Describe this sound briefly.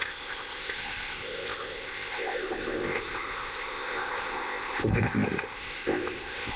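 Water sloshing and gurgling around a camera held underwater while snorkeling, a steady wash with several louder low surges.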